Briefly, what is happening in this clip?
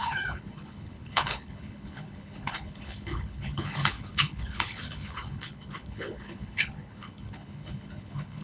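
Close-miked eating: wet chewing, lip smacks and sharp mouth clicks at irregular intervals as a person eats rice and fried milkfish by hand.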